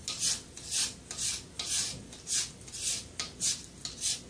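Lime rind being grated on a long, fine rasp grater: faint, repeated scraping strokes, about two a second.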